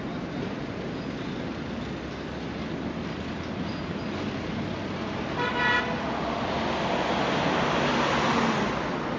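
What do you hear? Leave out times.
Road traffic beside the pavement: three cars pass one after another, their tyre and engine noise swelling and fading.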